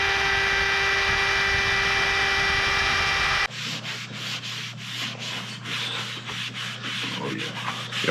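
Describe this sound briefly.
Wood router running with a steady high whine as it trims a maple-topped guitar body to a template.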